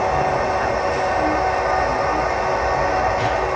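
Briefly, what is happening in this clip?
Model railroad coal train running on the layout.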